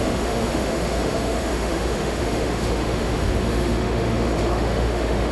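Steady running noise inside a Seibu 101-series commuter train car in motion: a low rumble from wheels on rails with a faint steady hum underneath.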